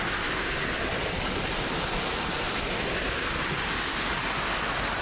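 A steady, even hiss with no other sound on top: the background noise of the room or the recording.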